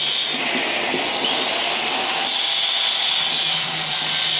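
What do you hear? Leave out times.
Work on timber.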